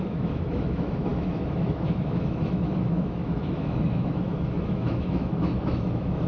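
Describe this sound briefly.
A 1992 Morrison-Knudsen 3200-series CTA rail car with GE traction motors running at speed, heard from inside the car: a steady, loud rumble of motors and wheels on rail, with scattered clicks from the rail joints.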